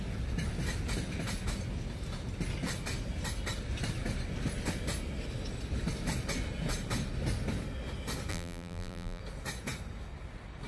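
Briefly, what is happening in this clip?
Container freight train's wagons rolling past close by.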